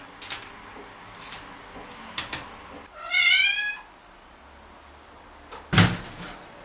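A Turkish Angora cat gives one meow about three seconds in, rising in pitch and lasting a little under a second. About six seconds in comes a loud thump as the cat lands on a cabinet, the loudest sound, with a few faint soft knocks earlier.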